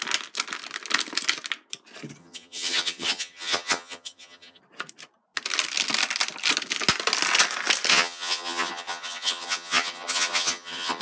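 Clear plastic packaging tray of an action figure being handled, a dense run of crackling, clicking plastic, with a brief break about halfway through.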